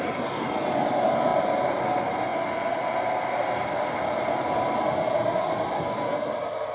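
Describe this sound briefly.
Electric model-railway motor car running along the track, its motor hum and wheel rolling noise carried straight into the camera mounted on it by a magnet: a steady drone with a few sharp clicks.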